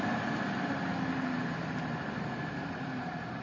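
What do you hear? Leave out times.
A truck's six-cylinder diesel engine idling steadily.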